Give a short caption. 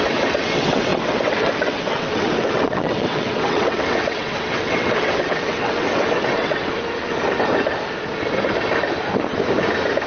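Freight train of covered hopper cars passing, its wheels running over the rails in a steady loud din.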